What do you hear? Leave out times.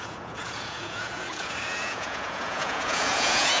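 A car driving past on the street.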